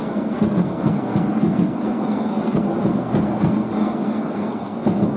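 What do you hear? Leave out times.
Dense baseball stadium crowd noise, loud and unbroken, with many sharp claps scattered through it.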